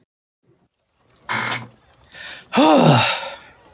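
A person sighs once into the microphone near the end, a voiced sigh that falls in pitch as it fades. About a second earlier there is a brief, quieter sound.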